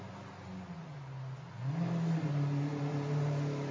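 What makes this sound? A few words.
car engine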